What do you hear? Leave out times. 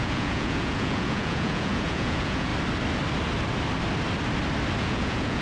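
Steady rush of wind over a camera mounted on the wing of an aircraft in flight, with the drone of the propeller engines low beneath it.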